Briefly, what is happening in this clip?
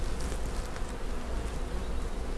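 Honeybees buzzing steadily around their hive, with a few light clicks of wire being twisted by hand.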